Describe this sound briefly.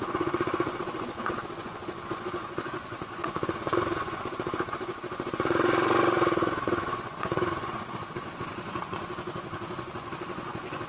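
Off-road trail motorcycle engine running while riding, swelling with throttle a few times.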